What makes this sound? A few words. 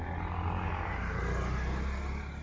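vehicle engine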